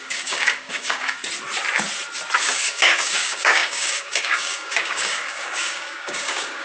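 Close handling noise: rustling and rubbing of things being carried and moved, broken by short clicks and knocks, with two sharper knocks about three and three and a half seconds in.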